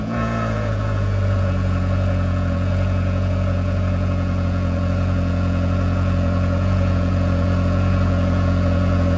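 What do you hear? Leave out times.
2010 Ferrari California's 4.3-litre V8 idling steadily just after a cold start, heard at the quad exhaust tips.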